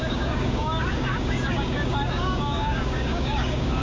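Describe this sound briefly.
Single-engine propeller plane's engine running steadily, heard inside the cabin in flight.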